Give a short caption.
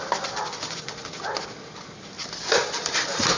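Kitchen handling sounds.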